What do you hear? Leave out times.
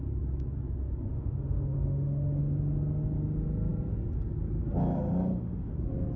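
Nissan 370Z's modified V6, heard from inside the cabin while driving.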